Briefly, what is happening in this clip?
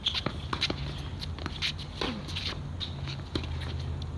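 Tennis rally.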